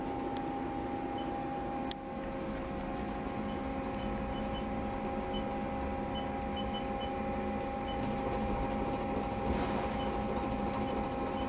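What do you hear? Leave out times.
Haas TL-15 CNC lathe running under power: a steady electric whine and hum from the machine's motors and drives.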